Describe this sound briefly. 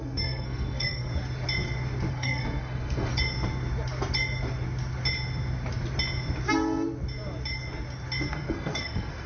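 Locomotive horn blowing a grade-crossing signal.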